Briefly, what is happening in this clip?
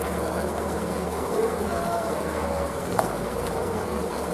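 Tomato and curd masala gravy sizzling gently in a kadai, a steady crackling hiss.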